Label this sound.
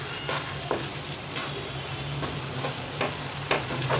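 stirring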